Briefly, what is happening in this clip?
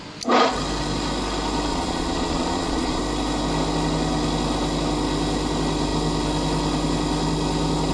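Bench grinder running steadily with a hum.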